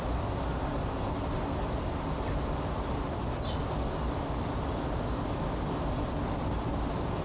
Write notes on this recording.
Crows and other birds speak to each other in the reverberant place. Their voices woke me up. It is cloudy. One of the crows fly by near my recording spot. There is a noise of the huge twenty lane highway (Leningradsky Prospekt) on the background. Trees have no leafs yet, so you can clearly hear the traffic that circa 700 meters away from the recording spot. Recorded on Zoom H5 built-in X/Y stereo microphone by hand.